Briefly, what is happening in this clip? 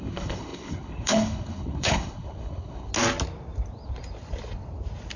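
Compound bows being shot, four sharp snaps of string release and arrow launch.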